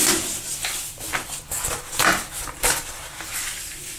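Handling noise from a paper page and pen being moved on a desk: a few short taps and rustles, the sharpest about two seconds in, over a quiet room.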